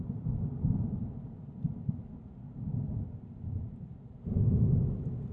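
Thunder rumbling, dying down and then swelling into a second loud rumble about four and a half seconds in.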